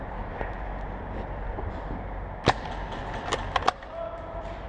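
A single sharp shot from an HPA-converted King Arms R93 airsoft sniper rifle, followed within about a second by three quick, smaller clicks.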